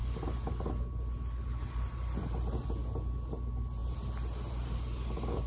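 Ridged foam roller rolling and rubbing on carpet under a person's body, giving soft scattered scratchy rustles over a steady low hum.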